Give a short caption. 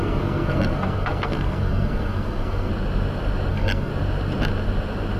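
Car driving on snowy roads, heard from inside the cabin: a steady rumble of engine and tyres.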